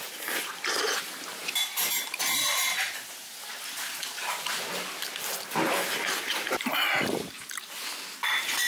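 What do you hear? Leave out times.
A person slurping and chewing hand-torn dough soup (sujebi) in several separate bursts, with chopsticks and spoon clinking against the stainless-steel bowl.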